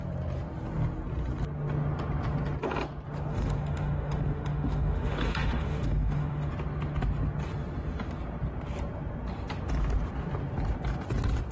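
Hands gripping and turning the plastic housing of a Medify Air MA-22 air purifier: scattered light taps, clicks and rubbing, with a louder knock about six seconds in and a few more near the end.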